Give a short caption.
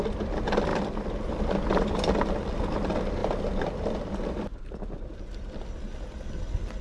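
Bicycle coasting down a steep concrete road.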